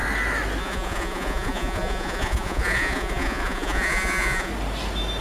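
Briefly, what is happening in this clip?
Crows cawing several times.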